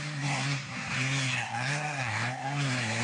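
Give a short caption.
Off-road 4x4's diesel engine revving hard under heavy load on a steep climb, its pitch rising and falling with the throttle. Thick black smoke shows it is being worked at full load.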